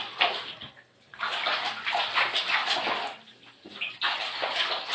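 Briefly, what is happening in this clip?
Running water splashing over a short-haired dog being washed in a bathtub, coming in spells with short breaks.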